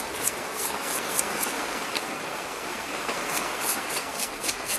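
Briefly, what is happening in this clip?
Wire brush scrubbing surface rust off a brake caliper carrier in quick, repeated scraping strokes.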